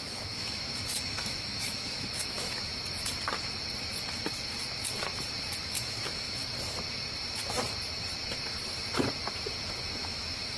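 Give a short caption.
A steady, high insect chorus drones throughout.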